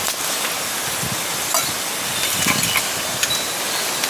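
Campfire under a grate, a few sharp pops and ticks of burning wood over a steady hiss; the loudest pop comes just after the start, another about two seconds in.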